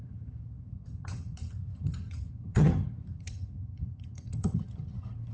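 Hands pressing and smoothing a paper template and tape against a hollow plastic storage bin: scattered light clicks and rustles, with a louder thump about two and a half seconds in and a smaller one about four and a half seconds in.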